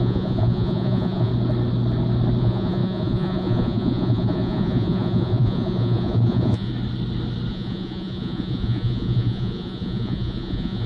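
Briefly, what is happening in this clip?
Steady electric hum of reef-aquarium pumps over a faint hiss of circulating water.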